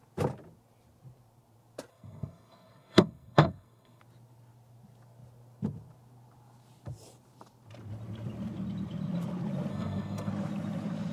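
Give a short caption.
A few knocks and clicks of gear being handled on a boat deck.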